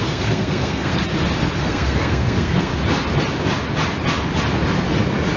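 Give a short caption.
Coal hopper cars of a freight train rolling past: a loud, steady rumble of steel wheels on the rails, with a clickety-clack of wheels crossing rail joints.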